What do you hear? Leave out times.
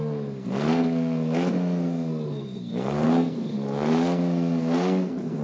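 Maruti 800's three-cylinder petrol engine being revved again and again through its exhaust, the pitch rising and falling with each blip of the throttle.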